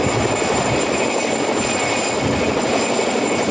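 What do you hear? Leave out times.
PZL Mil Mi-2 helicopter hovering close to the ground, its twin turboshaft engines and rotor running steadily, with a steady high turbine whine over the rotor noise.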